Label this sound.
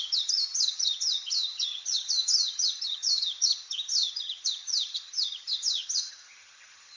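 bird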